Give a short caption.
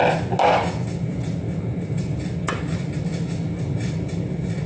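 A plastic spatula stirring flour into liquid batter in a stainless steel mixing bowl, with light clinks against the bowl.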